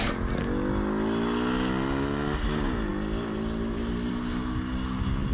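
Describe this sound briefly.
A motor vehicle's engine accelerating.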